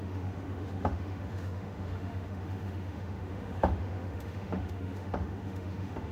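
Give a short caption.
A spatula stirring chopped round gourd in a clay cooking pot, scraping and knocking against the pot's sides: a few sharp knocks.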